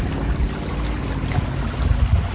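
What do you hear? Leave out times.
Water washing against the boulders of a rock breakwater, over a steady low rumble.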